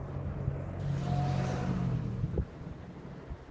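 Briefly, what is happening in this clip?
A car driving past.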